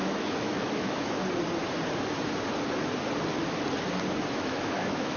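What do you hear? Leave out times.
Steady, even hiss with a faint low hum underneath, unchanging throughout, with no distinct knocks or voices.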